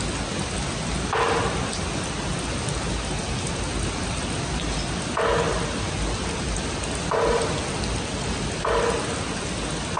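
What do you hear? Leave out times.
Wooden clapper struck in single, resonant knocks to call monks to zazen.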